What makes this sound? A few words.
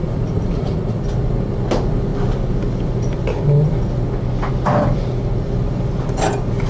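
surgical instruments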